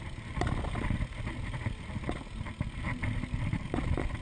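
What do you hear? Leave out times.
Mountain bike rolling fast down bare rock: a steady low rumble of wind on the microphone and tyres on stone, with frequent sharp knocks and rattles from the bike jolting over bumps.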